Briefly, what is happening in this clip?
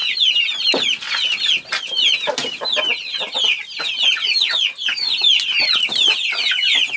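Chicks peeping without a break: many short, high, falling peeps overlapping, with a few scattered knocks.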